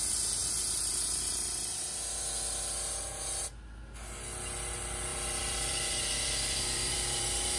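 Bench polishing machine's abrasive wheel spinning against an aluminium ceiling-fan cover, giving a steady high hiss over the motor's low hum. The sound breaks off briefly just before halfway, then carries on.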